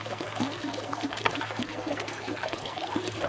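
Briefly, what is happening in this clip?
Shallow, fast-flowing irrigation-channel water babbling and splashing around hands rinsing a whole chicken.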